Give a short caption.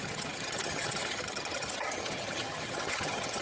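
Bicycle ridden over a rough dirt-and-grass towpath.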